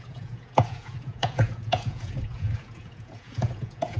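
Wooden spoon tossing butter-coated potato chunks in a ceramic slow cooker crock: irregular knocks and scrapes of spoon and potatoes against the crock, the sharpest about a second in.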